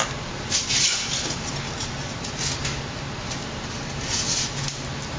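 Steady background hum and hiss with a low droning tone, broken by a few short rustling and handling noises as foam model parts and a glue tube are handled.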